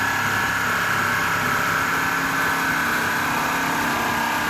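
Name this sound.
jigsaw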